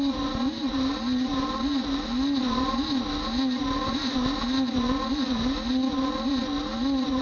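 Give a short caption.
Beaver HDZero CNC router milling an aluminum plate: the spindle runs with a steady high whine while the axis motors' tone keeps rising and falling as the gantry moves back and forth.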